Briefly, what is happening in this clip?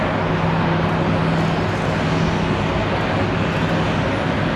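Antonov An-70's four Progress D-27 propfan engines running as the aircraft taxis, their counter-rotating propellers (eight blades in front, six behind) giving a steady low hum under a rushing noise.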